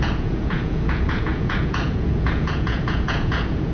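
Chalk tapping and scratching on a blackboard as words and a structure are written: a quick, irregular run of short strokes, over a steady low room hum.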